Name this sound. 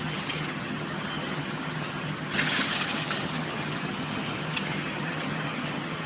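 ambience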